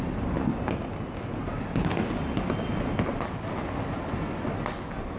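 Distant aerial fireworks going off: several sharp bangs at irregular intervals, the loudest about one and a half seconds in, over a low steady rumble.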